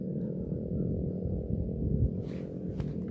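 A steady low motor hum. About two seconds in there is a short hiss with a few clicks.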